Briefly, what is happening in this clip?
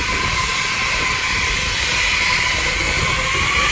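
Airbus A380's four Engine Alliance GP7200 turbofans spooling up for takeoff.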